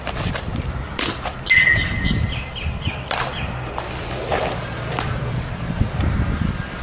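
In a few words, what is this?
baseball glove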